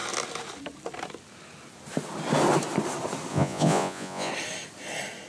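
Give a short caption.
Soft rustling, crinkling and small knocks from hands handling the frame of a homemade toy car wash model.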